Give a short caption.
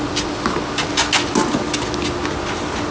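Tennis rally on a clay court: a string of sharp pocks from racket strikes and ball bounces.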